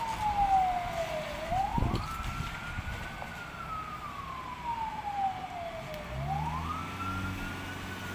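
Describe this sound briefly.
Emergency vehicle siren in a slow wail: each cycle climbs quickly.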